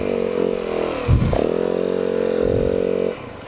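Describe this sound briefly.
Dirt bike engine revving up and down over and over as it climbs a steep hill under load, with a few knocks.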